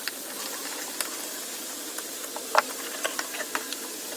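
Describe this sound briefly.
Steady hiss with scattered light clicks and ticks, the handling noise of a hand holding and turning a thin wire with a small plastic connector close to the microphone.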